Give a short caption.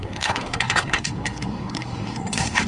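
Steel tape measure blade clicking and rattling against a bench's wooden slats and iron straps.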